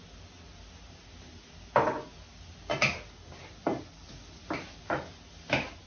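Wooden spatula knocking against a frying pan while stirring sautéed tomatoes, onion and garlic: about six sharp knocks, starting about one and a half seconds in.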